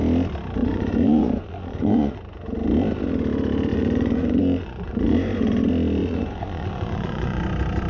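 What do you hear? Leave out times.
Enduro motorcycle engine under hard throttle on a rocky hill climb.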